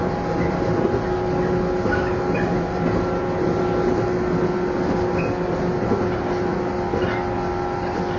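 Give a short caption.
Running noise inside the motor car of a JR 115-series electric train: a steady traction-motor hum with the rumble of wheels on rail, at an even speed with no rise or fall in pitch.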